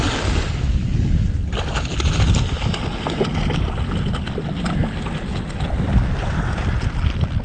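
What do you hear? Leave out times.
Wind buffeting the microphone in a gusty low rumble, with small waves washing on the sand.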